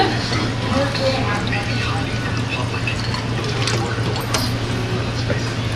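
Vodka poured from a bottle over ice cubes into a pint glass, the liquid splashing and trickling over the ice, with a steady low hum and chatter under it.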